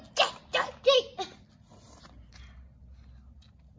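A child speaking briefly, then only a faint, steady low background rumble.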